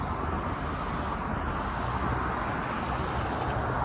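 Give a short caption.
Steady outdoor background noise of distant road traffic, a low even rumble with a faint hum that swells slightly mid-way.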